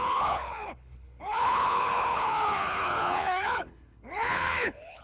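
A woman screaming and wailing in long, loud, high cries, one after another; the longest is held for about two seconds and quavers at its end. The cries come from a woman in a possession trance that the exorcists treat as a dog spirit.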